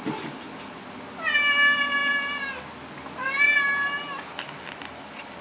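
A domestic cat meowing twice, two drawn-out calls about a second each with a slightly falling pitch.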